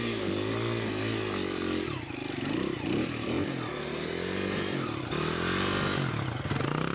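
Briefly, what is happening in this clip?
Honda XR100 dirt bike's single-cylinder four-stroke engine revving up and down again and again as the rider works to climb a steep, slippery snow-covered hill.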